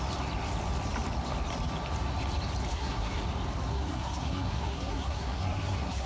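Dogs lapping and chewing wet food from plastic bowls: faint scattered clicking and smacking over a low steady rumble.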